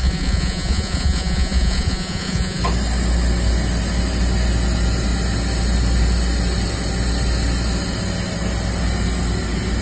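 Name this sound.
machining center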